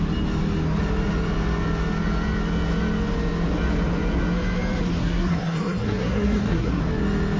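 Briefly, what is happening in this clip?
Race car engine under hard acceleration, heard inside the stripped, roll-caged cockpit on a fast lap: the note climbs slowly through the gears and falls back.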